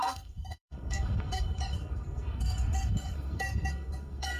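Bells on grazing Valais Blacknose sheep clinking irregularly, with a short quavering bleat right at the start. A steady low wind rumble on the microphone runs underneath, broken by a brief gap just under a second in.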